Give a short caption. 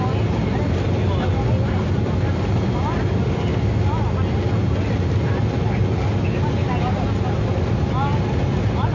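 Airliner cabin noise on the runway: a loud, steady rumble from the engines and wheels, heard inside the cabin.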